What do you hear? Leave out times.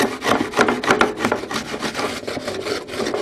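Homemade wooden router plane with an Allen-key blade scraping across the bottom of a groove in an OSB board in quick, irregular back-and-forth strokes.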